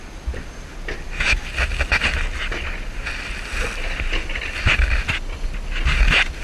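Alpine coaster sled running down its steel rail track: a low rumble and hiss of the wheels, with runs of sharp clacks and rattles, thickest about one and a half seconds in and again near the end.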